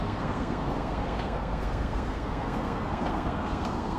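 Steady low rumble of city street traffic, an even wash of noise with no clear voices.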